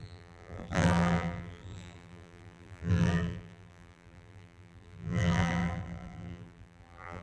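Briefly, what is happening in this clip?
Tiger growling and roaring.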